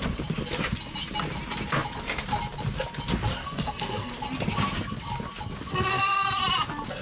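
Goats moving about their pen, with scattered knocks and rustles, then one loud bleat lasting just under a second near the end.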